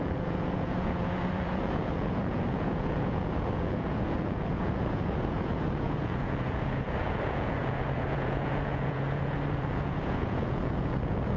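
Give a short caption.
Vehicle engine running under way.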